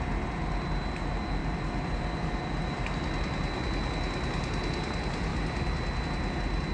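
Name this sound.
boat engine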